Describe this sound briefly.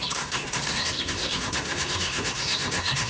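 White paint pen scribbling on a paper template, colouring in a hole outline. A few separate scratchy strokes.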